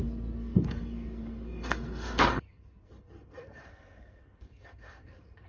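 Raw pork butt being handled on a wooden cutting board, with a couple of sharp knocks about two seconds in, then quieter strokes of a knife cutting the pork against the board.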